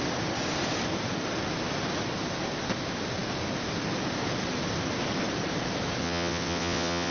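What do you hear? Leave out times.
Flash-flooded mountain river in spate, a torrent of churning whitewater rushing through a gorge as a loud, steady rush of water.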